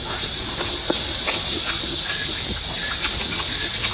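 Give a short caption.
Close-up eating: soft chewing and mouth sounds with a few sharp clicks, over a steady high hiss that grows slightly louder.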